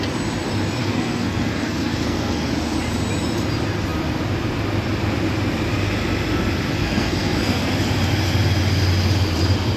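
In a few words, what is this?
bus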